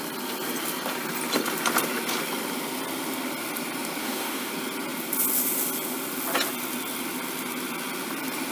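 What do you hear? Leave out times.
Compact tracked excavator's diesel engine running steadily under load while its bucket dumps gravel, with a few sharp knocks along the way.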